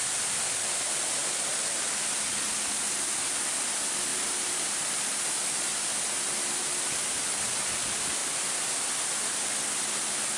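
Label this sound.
car wash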